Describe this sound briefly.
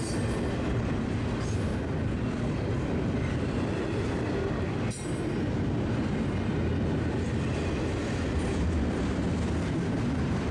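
Double-stack intermodal freight cars rolling past at a grade crossing: a loud, steady rumble and clatter of steel wheels on rail, with faint wheel squeal.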